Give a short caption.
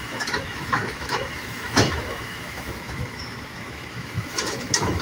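Automated side-loader garbage truck working.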